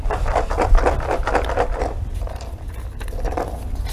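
Numbered pills rattling and clattering as the post-position draw bottle is shaken and handled, densest for about the first two seconds, then lighter handling and paper rustling.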